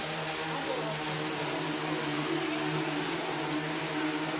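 X8 coaxial octocopter's eight brushless motors and propellers buzzing steadily as it hovers, with a steady hum and several tones above it wavering slightly as the motors adjust.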